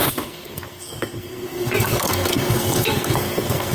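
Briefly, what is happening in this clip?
Pneumatic poultry-nipple assembly machine with a rotary index table, running through its cycle with continuous clicking and clattering of parts and cylinders.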